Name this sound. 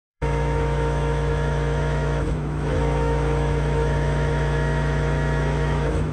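pressure washer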